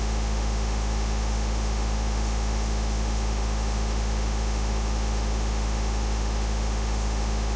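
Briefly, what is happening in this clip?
Steady electrical hum and buzz in the audio feed, a low hum with a stack of even overtones that does not change at all.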